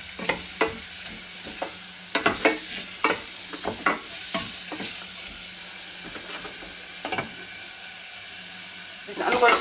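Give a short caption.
Diced onions sizzling in hot clarified butter in a stainless steel pot, stirred with a wooden spatula that scrapes and knocks against the pot, each knock ringing briefly.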